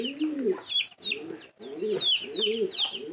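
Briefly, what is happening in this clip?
Baby rock pigeons (squabs) peeping at the nest in a quick, continuous run of short, high, falling chirps.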